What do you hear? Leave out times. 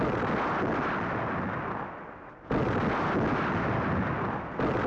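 Freight wagons blowing up on a railway line: a rising rumble.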